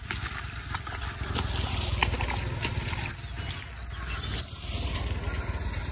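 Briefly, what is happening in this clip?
Footsteps splashing through shallow floodwater on a paved road, with a low wind rumble on the microphone.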